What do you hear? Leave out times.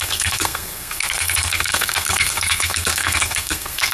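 Fast typing on a Leopold FC750R keyboard with clicky Cherry MX Blue switches whose springs have been lubricated: a dense run of keystroke clicks. It stops briefly several times.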